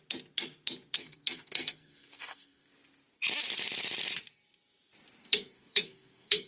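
Ratchet wrench clicking as it runs a nut onto the lower ball joint bolt: quick regular clicks, about four a second, then a burst of hiss lasting about a second midway, then slower clicks about two a second near the end.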